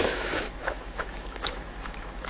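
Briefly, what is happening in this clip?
Close-miked eating sounds of lamb tripe in chili sauce being bitten and chewed: a steady run of small mouth clicks.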